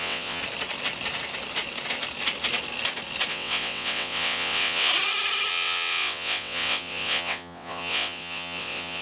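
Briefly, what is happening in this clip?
LEGO Technic car's motor-driven V8 piston engine and automatic clutch running, plastic parts clattering rapidly over a steady whine.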